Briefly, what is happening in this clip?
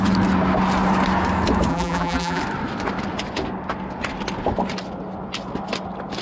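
A small landed shark flopping on a concrete pier, its body slapping and tapping the concrete in quick irregular strokes, over a steady low hum.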